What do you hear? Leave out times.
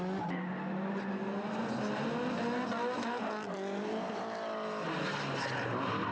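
Drift cars sliding sideways in tandem, their engines revving up and down over and over while the tyres squeal on the pavement.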